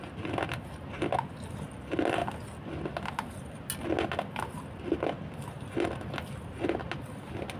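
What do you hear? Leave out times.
Close-miked eating of crunchy food.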